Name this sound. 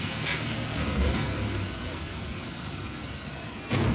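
wok stirring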